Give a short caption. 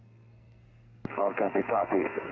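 Single-engine piston airplane's engine and propeller as a faint, steady low drone, heard through the cockpit headset/intercom audio.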